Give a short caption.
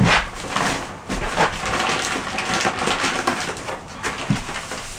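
A bag of dry deck mud (sand-cement mortar mix) being handled and emptied into a plastic bucket: irregular rustling, pouring and scraping noise with scattered knocks.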